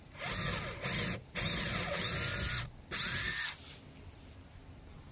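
Cordless drill running in four short bursts, its motor pitch rising and falling with each trigger pull, while mounting a diesel heater's fuel-line fitting to the van wall.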